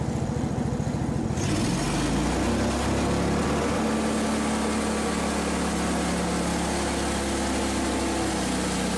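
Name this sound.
sawmill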